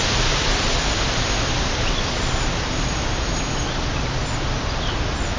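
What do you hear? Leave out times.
Steady hiss of an outdoor wildlife camera's microphone.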